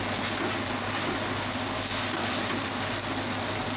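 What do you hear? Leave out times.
Chicken fried rice sizzling in a nonstick frying pan while a spatula stirs and turns it, with short scrapes and knocks of the spatula against the pan over a steady sizzle.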